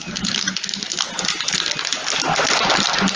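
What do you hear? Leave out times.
Trading card pack wrapper crinkling and crackling in the hands as it is worked open, a quick, irregular run of crackles throughout.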